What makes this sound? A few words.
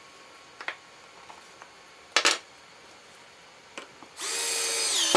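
cordless drill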